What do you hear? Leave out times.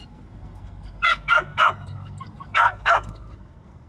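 Small dog barking.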